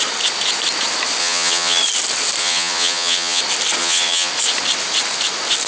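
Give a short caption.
Rubber-gloved fingers working anti-seize paste onto the threads of a belt tensioner bolt: a soft scratchy rubbing made of many small, irregular clicks.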